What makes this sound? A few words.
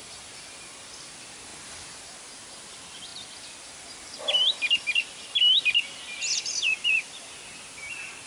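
roe deer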